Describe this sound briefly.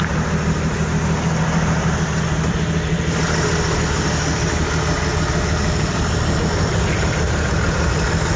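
Gasoline baggage tractor's carbureted inline engine idling steadily.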